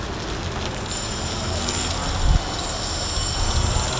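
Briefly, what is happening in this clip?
Two-seat electric bicycle with two riders aboard passing close by.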